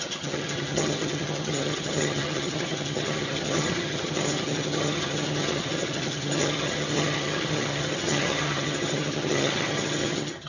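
Sewing machine running at a steady speed, stitching a straight line through fabric, with a thin high whine over its rapid needle strokes. It starts abruptly and stops suddenly about a second before the end.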